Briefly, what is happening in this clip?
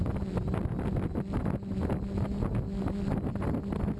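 450-size quadcopter's electric motors and propellers humming at a steady pitch, heard from the craft's own camera with wind buffeting the microphone.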